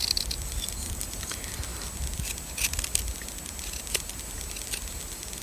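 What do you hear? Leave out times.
Small carving knife whittling wood: a string of short scraping cuts and light clicks as thin shavings come off the figure.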